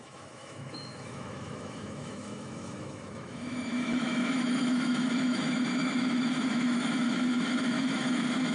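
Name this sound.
furnace burner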